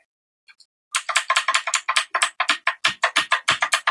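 Computer keyboard key pressed over and over in quick succession, about seven presses a second, starting about a second in: the Tab key being tapped to move the cursor along.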